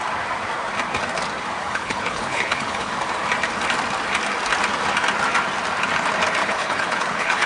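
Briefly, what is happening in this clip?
Model train running on the layout's track.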